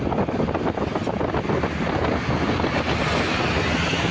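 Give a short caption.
Wind rushing over the microphone and road noise of a car travelling at motorway speed, a steady loud rush.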